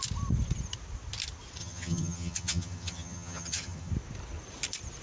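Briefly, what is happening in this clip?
Sectioned metal tent poles clicking and clinking as they are unfolded and joined together, in sharp, irregular clicks. Underneath, an uneven low rumble of wind buffeting the microphone.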